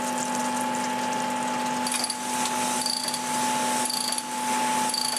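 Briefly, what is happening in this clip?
Cylinder-honing machine running its stones in a bore of a Nissan VQ35 V6 block fitted with a torque plate. It gives a steady motor whine.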